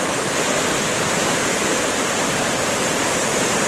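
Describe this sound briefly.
Brown floodwater rushing through a stream swollen by a thunderstorm downpour: a loud, steady rush of churning water.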